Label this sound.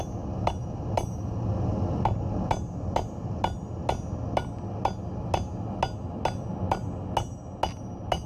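hammer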